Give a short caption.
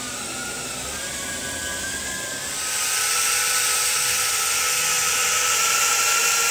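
AIR PIX pocket selfie drone's four small propellers whining in flight.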